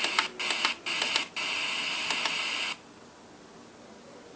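WINBRIDGE H5 portable speaker's FM radio playing snatches of station audio, broken by short gaps and clicks as the skip button steps through stations and presets. The radio sound stops about three seconds in, leaving a low background hiss.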